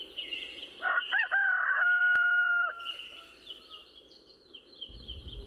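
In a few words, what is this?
rooster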